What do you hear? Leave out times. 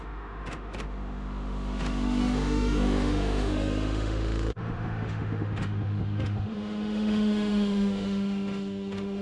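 Motorcycles passing one after another along a road bend, their engines rising and falling in pitch as each rides by and shifts gears.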